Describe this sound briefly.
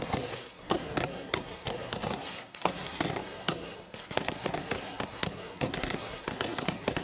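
Strings of firecrackers going off in a loud, continuous rapid crackle of bangs, dipping briefly a few times.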